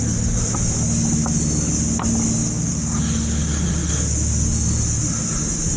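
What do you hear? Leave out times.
Insects trilling steadily at a high pitch. A few faint clicks sound over it.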